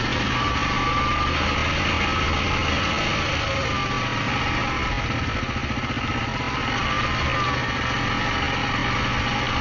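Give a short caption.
Yamaha Grizzly 700 ATV's single-cylinder engine running steadily under way, its pitch wavering with the throttle.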